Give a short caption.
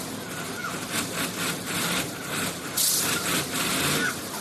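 Diesel engine of a self-loader truck running steadily as the truck is manoeuvred into position, with several short hisses from its air brakes.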